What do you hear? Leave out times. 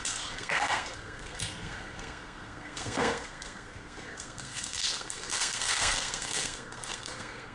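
Hands unsealing a Panini Spectra football hobby box and tearing open its foil card pack: irregular crinkling of wrapper and foil with sharp snaps and tears of cardboard, and the light clicks of cards being handled.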